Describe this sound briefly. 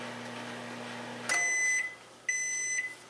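A countertop microwave oven is keyed on with a short beep and runs with a steady hum.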